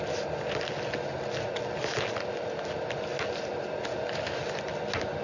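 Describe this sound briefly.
Metal chopsticks tossing vegetables and sauced noodles in a plastic takeout container: soft rustling and scattered clicks.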